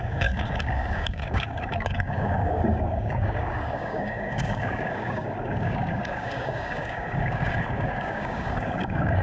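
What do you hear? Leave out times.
Steady rush and gurgle of a diver's air supply and exhaust bubbles heard underwater.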